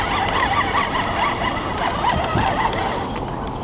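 Shimano Curado baitcasting reel being cranked while fighting a fish on the line: a rhythmic mechanical whir repeating several times a second, with a few sharp clicks.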